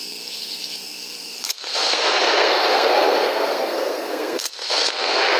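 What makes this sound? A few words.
gunshot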